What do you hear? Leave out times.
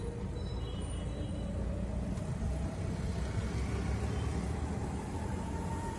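Auto rickshaw's small engine running under way, heard from inside the open passenger cabin, with steady road and traffic noise and a faint whine that rises in pitch as it picks up speed.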